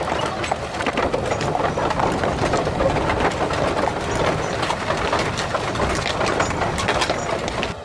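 Busy street ambience: a crowd murmuring, with horse hooves clip-clopping and frequent short clattering knocks throughout. It cuts off abruptly near the end.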